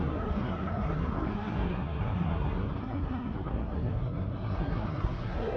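50cc dirt bike engine at high revs with wind rush on the onboard microphone; the engine note drops about two seconds in as the bike slows, then revs up again near the end.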